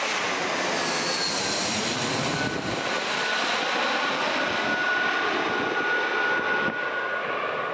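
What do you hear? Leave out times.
Airbus A321-200 jet airliner on final approach, passing low overhead.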